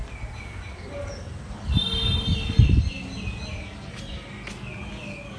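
A bird chirping: a quick run of short, evenly repeated high chirps, each falling in pitch, starting about one and a half seconds in, with fainter chirps before. A few low thumps come at the start of the run.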